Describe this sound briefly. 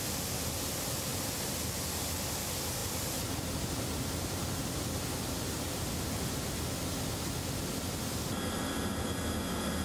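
Loud, steady roar of an industrial cooling tower, the rush of falling water together with its fans and pumps. The sound changes abruptly several times.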